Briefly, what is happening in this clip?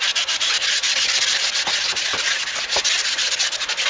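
A part being rubbed down by hand.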